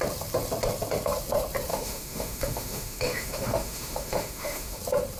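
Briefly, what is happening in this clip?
Sliced onions, garlic and carrot strips frying with a steady sizzle in a nonstick pot, stirred with a wooden spoon that scrapes and knocks against the pot many times.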